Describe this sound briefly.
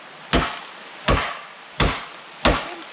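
Cutlass (machete) chopping into bamboo.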